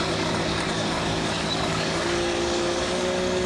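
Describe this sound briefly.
Diesel pickup truck engine at full throttle, pulling a weight sled.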